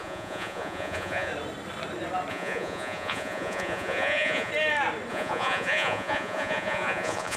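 Voices talking against a low outdoor background hum, with a few louder spoken phrases in the second half.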